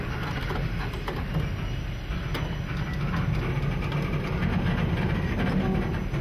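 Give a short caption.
Railway wagons rolling slowly past on the track: a steady low rumble of steel wheels with faint scattered ticks.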